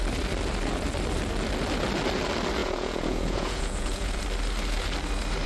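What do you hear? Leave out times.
Tour helicopter in flight, heard from inside the open, doors-off cabin: a loud, steady mix of rotor and engine noise with rushing air.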